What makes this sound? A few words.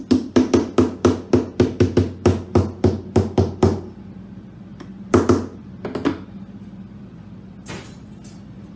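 hammer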